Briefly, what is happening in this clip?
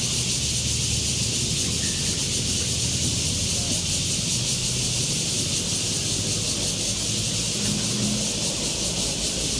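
A steady high-pitched hiss with no break.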